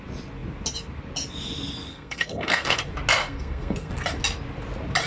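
Metal cutlery clinking and scraping on ceramic dinner plates as food is cut and picked up, in a run of short sharp clicks. A drawn-out ringing scrape of a knife across a plate comes about one and a half seconds in.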